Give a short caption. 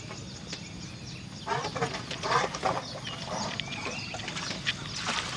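Short bird calls among scattered sharp clicks.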